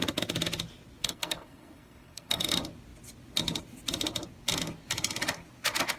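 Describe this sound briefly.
1969 Remington 333 portable manual typewriter being typed on: the typebars snap against the platen in quick runs of keystrokes. There are about eight short runs, with brief pauses between them.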